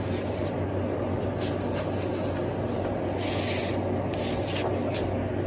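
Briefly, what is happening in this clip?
Loose sheets of drawing paper being handled and shuffled on a wooden desk: repeated rustling and sliding.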